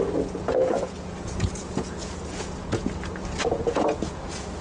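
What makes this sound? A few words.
wooden logs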